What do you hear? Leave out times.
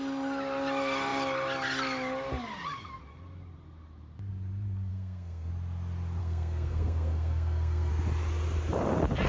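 McLaren 720S twin-turbo V8 idling.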